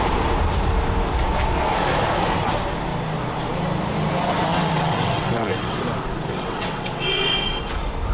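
Outdoor street sound: traffic noise with a vehicle's low rumble passing early on, a brief voice in the middle, and a short high-pitched chirp near the end.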